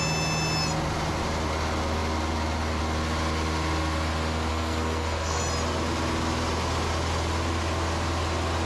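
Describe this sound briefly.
Cessna 162 Skycatcher's four-cylinder Continental O-200 engine and propeller droning steadily in cruise, heard from inside the cockpit as a loud, even low hum.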